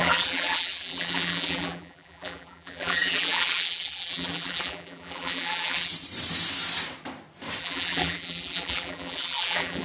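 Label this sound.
glass aquarium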